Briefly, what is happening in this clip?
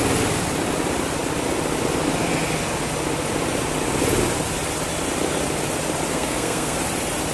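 Onboard sound of a go-kart's engine running at speed, its pitch climbing and falling repeatedly as the kart accelerates and slows through the track.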